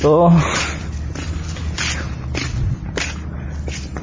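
Footsteps of a person walking up a path: a series of soft, irregular steps, after a brief vocal sound near the start.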